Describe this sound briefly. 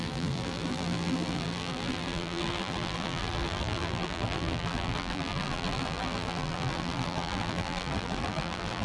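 Electric LEGO motors whirring as they drive a layout's Ferris wheel and trains.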